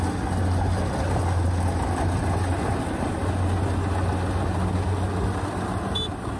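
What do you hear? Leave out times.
Kubota DC70 Plus combine harvester, modified, running steadily as it cuts rice, with a low engine hum and the clatter of the machine.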